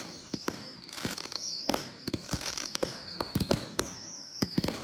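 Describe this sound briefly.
Fireworks display with aerial shells going off in quick succession, sharp bangs and crackling.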